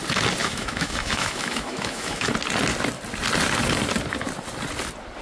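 Plastic sack crinkling and rustling as it is handled, with two sharp knocks about two and a half and three and a half seconds in.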